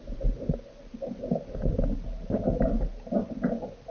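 Muffled underwater rumbling and irregular soft knocks of water moving around a camera housing.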